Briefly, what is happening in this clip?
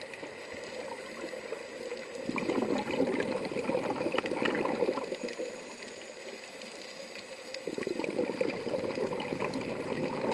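Scuba regulator exhaust bubbles heard underwater.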